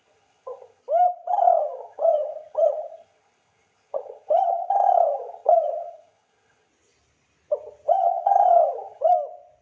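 Spotted dove (Javanese derkuku) cooing: three phrases, each a few seconds long. Each phrase is a run of short arching coo notes with one longer, falling note in the middle.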